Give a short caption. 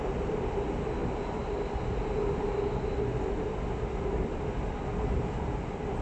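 Bombardier Movia C951 metro train running through a tunnel, heard from inside the car.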